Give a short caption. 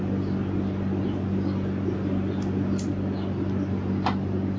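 Steady low hum from a running machine, with a few faint ticks as a plastic wiring connector is handled and pushed onto a mass air flow sensor.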